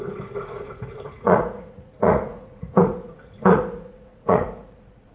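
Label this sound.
knife chopping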